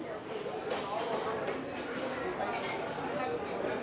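Metal serving tongs clinking against white ceramic salad bowls and plates, several short clinks, over a steady background of voices.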